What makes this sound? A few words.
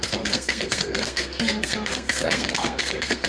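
clicking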